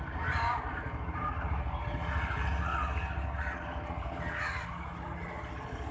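Crows cawing several times, in short harsh calls, over a steady low rumble.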